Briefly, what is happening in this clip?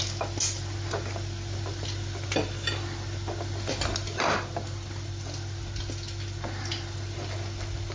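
Irregular light clicks and knocks of plates and a plastic bowl being handled while bread slices are dipped in beaten egg, two of them sharper knocks, over a steady low hum.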